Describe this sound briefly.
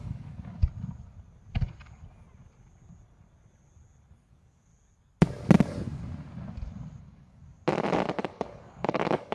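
Star mine fireworks salvo: a rapid series of sharp booms from bursting aerial shells, each trailing off in a rumbling echo and crackle, with brief lulls between volleys.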